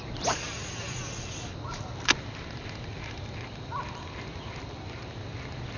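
Fishing rod and baitcasting reel being handled during a crankbait retrieve: a sharp click just after the start, a brief swish about half a second in, and another sharp click a little later, over a steady quiet outdoor background on the water.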